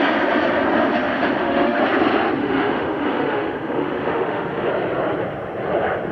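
Jet noise from NF-5 fighters flying past in formation: their turbojets make a steady rushing noise that slowly fades as they draw away.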